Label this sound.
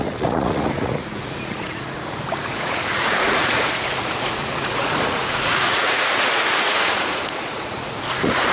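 ocean waves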